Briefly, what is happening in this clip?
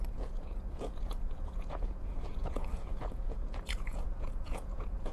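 A person chewing a bite of breaded fried chicken finger close to the microphone.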